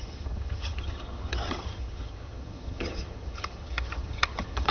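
Small plastic clicks and ticks of a removed BMW E39 ignition switch being handled and turned over in the hands, a dozen or so irregular clicks over a steady low rumble.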